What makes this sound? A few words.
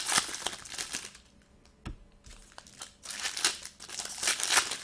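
card pack wrapper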